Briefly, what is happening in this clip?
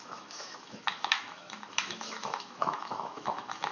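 A pug eating dry kibble from a plastic slow-feeder bowl: scattered crunches and clicks of kibble against the bowl.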